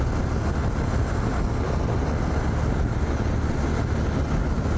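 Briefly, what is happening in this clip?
Yamaha XT 660Z Ténéré's single-cylinder four-stroke engine running steadily at highway cruising speed, mixed with wind rushing over the microphone.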